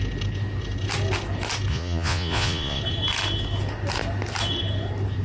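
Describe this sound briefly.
Plastic stickerless 3x3 speed cube clicking and clacking irregularly as its layers are turned by hand, over a steady low hum.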